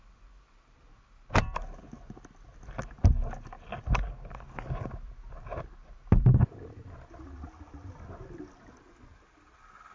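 A run of sharp knocks and clunks heard underwater, with a loud one about a second in and a loud double knock about six seconds in. A faint steady hum comes in near the end.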